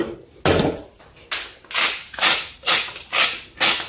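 Salt being shaken onto green beans in a pot: a knock about half a second in, then about six short shakes, roughly two a second.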